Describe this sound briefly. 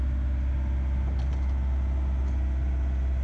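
Yanmar mini excavator's diesel engine running under load while the machine tracks and works its blade and bucket through dirt.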